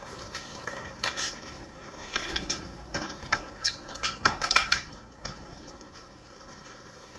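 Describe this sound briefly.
Spatula clinking and scraping against a plate and the pot as meat and seafood are tipped into the simmering plantain.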